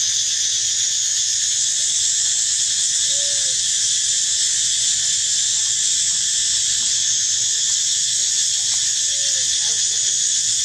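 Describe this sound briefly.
Steady chorus of insects, a continuous high-pitched drone that does not change.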